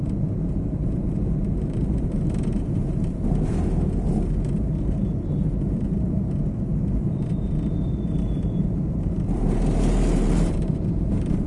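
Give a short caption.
Car driving along a road: a steady low rumble of road and engine noise.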